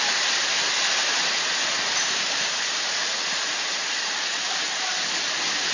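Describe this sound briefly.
Small hail and rain falling hard and steady, a dense, even hiss of stones pelting the ground and parked cars.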